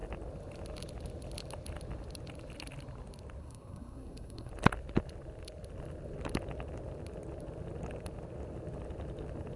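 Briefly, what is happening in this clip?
Muffled, steady rumble of a road bike rolling on a wet road, heard through an action camera's sealed waterproof housing. Scattered sharp clicks and knocks sound throughout.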